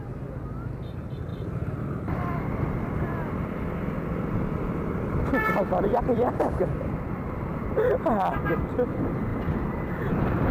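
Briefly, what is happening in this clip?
Riding a motorbike along a busy highway: steady engine, tyre and wind noise that grows slowly louder, with other traffic around and brief voices.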